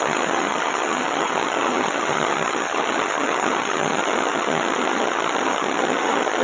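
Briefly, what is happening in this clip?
Muddy floodwater rushing in a torrent down a street, a steady, unbroken rush of fast-moving water.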